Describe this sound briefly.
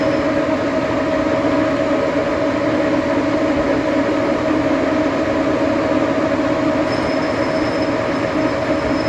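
Engine lathe running under cut as its tool turns a metal hose barb for 1½-inch hose: a steady metallic whine with a squealing edge from the cutting tool.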